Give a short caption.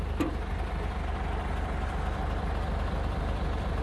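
DAF 3600 ATI truck's turbo-diesel engine idling steadily.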